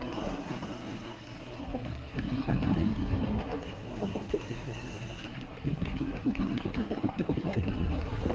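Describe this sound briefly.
Scuba diver breathing through a regulator underwater.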